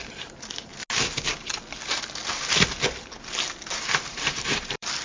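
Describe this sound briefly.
Kitchen knife cutting thin-sliced raw beef on a thin plastic cutting board, a run of faint, irregular strokes, with the crinkle of a disposable plastic glove holding the meat.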